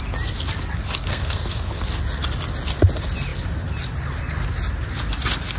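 Sheep grazing, with faint crisp ticks of grass being torn and chewed over a steady low rumble. One short, louder thump comes a little past halfway.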